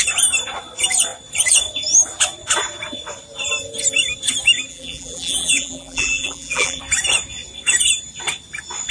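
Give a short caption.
Sooty-headed bulbul (kutilang) singing in full voice: a busy, varied run of short sharp chirps and quick whistled notes, one after another.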